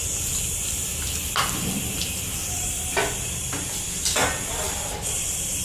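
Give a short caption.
A hand squishing and mixing marinated chicken pieces with rice flour and cornflour in a plastic bowl: a handful of short squelches and clicks over a faint steady hiss.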